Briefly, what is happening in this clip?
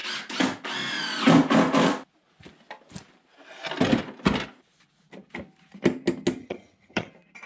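Power drill driving screws into rough-cut boards in several bursts, its pitch changing as it works, with short handling noises between.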